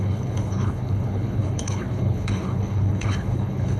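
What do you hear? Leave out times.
A steel spoon clinking and scraping against a ceramic plate as salad is spread and arranged, a dozen or so sharp irregular clinks, over a steady low hum.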